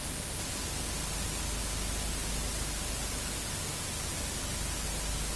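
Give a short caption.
Steady hiss of a blank stretch of videotape playing back, with a faint low hum beneath it.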